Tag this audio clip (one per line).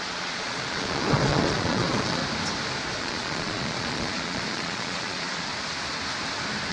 field-recording
thunderstorm
lightning
rain
thunder
weather
rainstorm
wind
nature